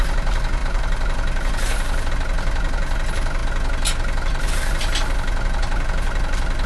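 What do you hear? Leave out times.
Diesel dump truck engine idling steadily.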